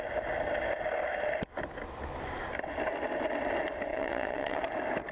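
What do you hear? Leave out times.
Steel blade of a long-handled snow pusher scraping steadily along pavement as it is pushed through snow.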